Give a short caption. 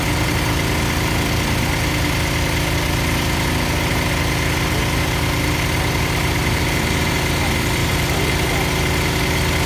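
Engine of a small trailer-mounted borehole drilling rig running steadily at a constant speed.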